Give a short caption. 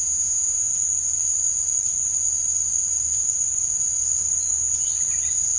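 Steady, high-pitched chorus of insects shrilling without a break, with a fainter pulsing insect trill beneath it.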